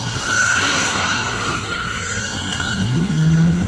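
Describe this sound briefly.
Radio-controlled cars' motors whining as they drive on asphalt.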